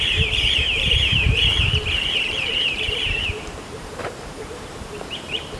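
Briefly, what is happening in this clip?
African grey hornbills calling.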